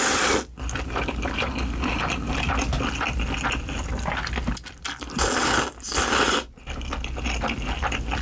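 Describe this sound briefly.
Close-miked eating of spicy cold buckwheat noodles in broth: liquid sloshing and dripping as the noodles and sauce are stirred in a glass bowl, sips of broth from a ladle, and chewing, with several loud noisy bursts.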